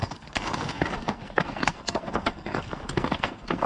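Horse hooves clip-clopping on rocky trail ground, a quick, uneven run of hoof strikes.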